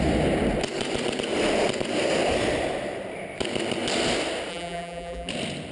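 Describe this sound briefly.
Airsoft gunfire: sharp shots in quick bursts.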